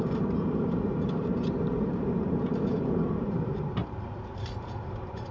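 Metal tongs clicking against a pellet grill's grate while the running Traeger Tailgater gives a steady hum. A bit over three and a half seconds in there is a single sharp clack as the grill lid is shut, and the steady hum drops.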